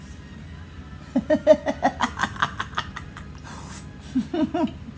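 A man laughing: a run of quick, repeated bursts starting about a second in, and a shorter burst of laughter near the end.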